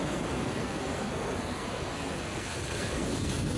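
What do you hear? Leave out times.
Ocean waves breaking and washing up the beach.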